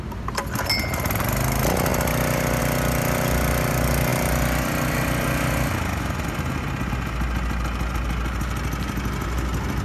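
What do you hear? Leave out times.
Kubota GS90 2.2 hp small gasoline engine on a test run.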